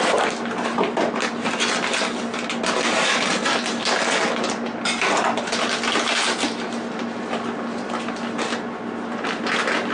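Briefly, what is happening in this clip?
Crinkling and rustling of a cardboard box of tempura batter mix and its inner bag as they are opened and handled, with irregular crackles and taps, and the dry mix being emptied into a plastic bowl.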